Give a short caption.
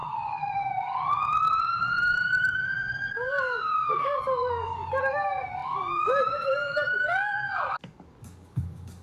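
A siren wailing.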